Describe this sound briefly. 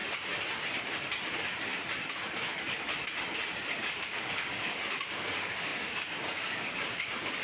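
Power looms running in a weaving shed: a loud, continuous, dense mechanical clatter of rapid beats that never lets up.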